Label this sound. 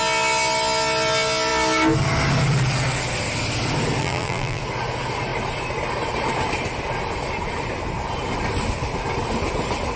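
passing train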